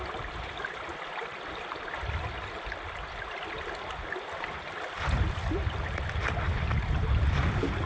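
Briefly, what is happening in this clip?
Shallow river water flowing and trickling past the edges of shelf ice, a steady babbling.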